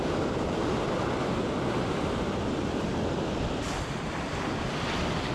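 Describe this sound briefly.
Ocean surf breaking and washing over rocks and sand in a steady rush, with wind buffeting the microphone.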